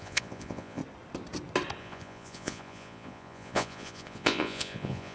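Scattered small clicks, taps and short rustles of hands handling a mini servo and the wing panel around its servo bay, with a few louder rustles partway through.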